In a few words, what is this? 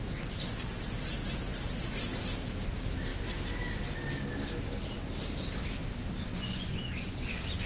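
bird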